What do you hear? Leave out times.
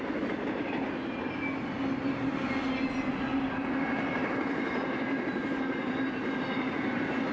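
Double-stack intermodal freight cars rolling past: a loud, steady noise of steel wheels on rail with a constant hum underneath and faint high-pitched ringing tones.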